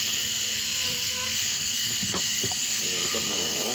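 Steady chirring of night insects, with two sharp knocks about a third of a second apart a little past halfway, then a low voice muttering briefly near the end.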